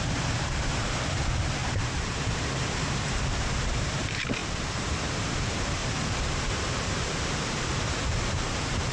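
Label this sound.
waterfall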